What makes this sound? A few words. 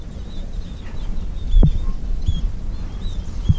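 outdoor ambience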